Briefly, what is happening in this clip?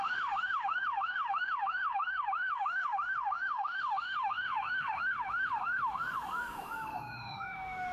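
An emergency vehicle's siren sounding a slow wail.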